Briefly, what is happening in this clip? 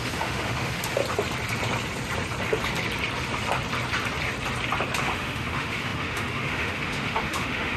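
Deep-frying oil in a large iron wok sizzling steadily around batches of battered pieces, with a scatter of small sharp pops.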